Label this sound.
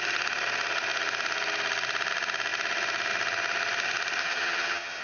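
toy mixer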